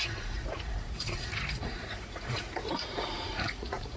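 Eating and drinking sounds: chewing, a sip through a drinking straw right at the start, and a few light clicks about three seconds in.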